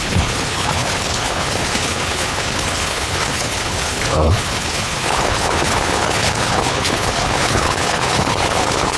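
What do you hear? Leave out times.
Steady rain falling on pavement.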